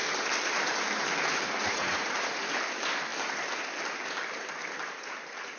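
Audience applauding steadily, the clapping slowly fading toward the end.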